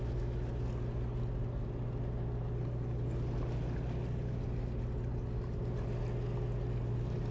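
A charter fishing boat's engine running steadily, a constant low hum.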